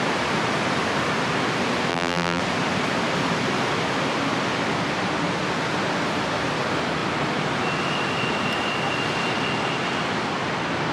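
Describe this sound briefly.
BTS Skytrain electric train running through an elevated station, a steady rushing rail noise that slowly fades.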